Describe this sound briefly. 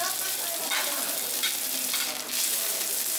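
Food sizzling steadily on a teppanyaki iron griddle, with about four sharp metal clinks of the cooking utensils against the hot plate, the first with a brief ring.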